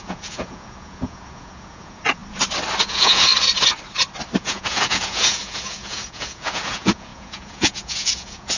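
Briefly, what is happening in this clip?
Dry flakes poured into an empty glass blender jar.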